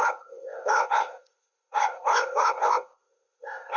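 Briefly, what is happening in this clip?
A dog barking in short runs of several barks each, separated by brief silences.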